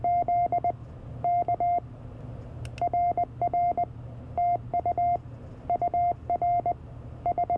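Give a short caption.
CFT1 CW transceiver's sidetone sending a stored memory message, set up as a CQ call, in Morse code: a single high beep keyed in dots and dashes, over a steady low hum.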